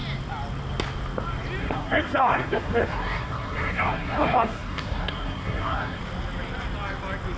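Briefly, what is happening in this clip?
Ballfield ambience: scattered distant shouts and calls from players, over a steady low rumble.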